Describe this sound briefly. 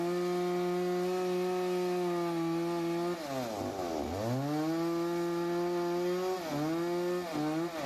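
Stihl two-stroke chainsaw running near full throttle as it cuts through a large wooden slab, with brief dips in engine pitch as the chain bites.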